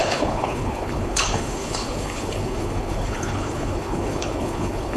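Wet chewing and mouth sounds of people eating meatball soup, with a few sharp clicks, the clearest about one and a half and two seconds in.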